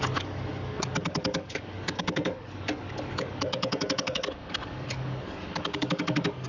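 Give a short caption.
A hammer strikes a steel chisel in quick bursts of several blows, cutting down into a log to get at a chain grown into the wood.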